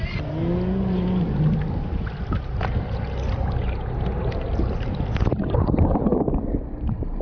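Wind on the microphone and water sloshing as a fish is lowered into the sea by hand. About five and a half seconds in, the sound turns muffled as the microphone goes underwater, with scattered clicks and bubbling.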